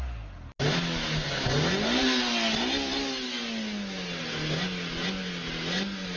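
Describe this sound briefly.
Honda S2000's four-cylinder VTEC engine being revved in three separate takes, split by abrupt cuts. Each time the pitch climbs and blips up and down several times before falling away. In the last take it settles at a steady high speed.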